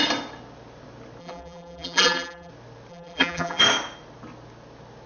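A utensil tapping and scraping against a small glass cup to get the last of the beaten egg yolk out, four sharp clinks that ring briefly.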